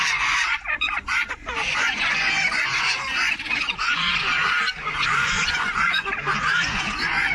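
A mixed farmyard flock of ducks, geese, chickens and turkeys calling over one another without a break, a dense, busy chorus of short overlapping calls.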